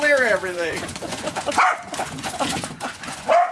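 Corgis barking and yelping in short pitched calls during a backyard chase, mixed with a person's wordless laughing.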